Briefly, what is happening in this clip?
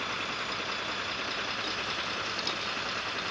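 Steady, even noise of road vehicles running at a railway level crossing.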